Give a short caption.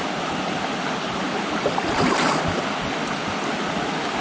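Fast river current rushing around a kayak.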